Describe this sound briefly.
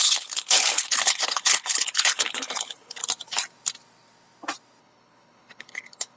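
Trading card packs being torn open and the cards handled: irregular bursts of crinkly wrapper tearing and rustling, with small clicks as cards are sorted and stacked.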